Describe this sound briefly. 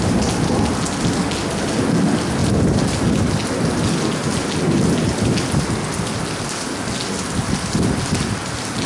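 Heavy thunderstorm rain falling steadily, with rolling thunder rumbling.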